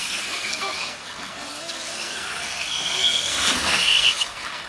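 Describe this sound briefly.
Brushless electric motor of a 1/8-scale Serpent SRX8 GT RC car running on 6S, its whine rising and falling in pitch as the car accelerates and slows around the track.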